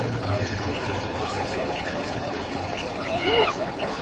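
Footsteps of many runners on a cobbled street, with spectators' chatter around them and one voice calling out briefly near the end.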